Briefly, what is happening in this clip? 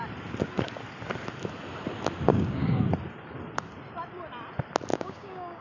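Outdoor beach ambience: a steady wash of wind and surf noise, with distant voices and scattered sharp clicks at irregular moments.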